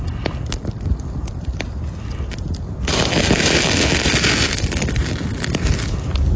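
Open wood campfire crackling, with scattered sharp pops throughout. A steady hiss rises abruptly a little under halfway through, lasts about three seconds, then fades.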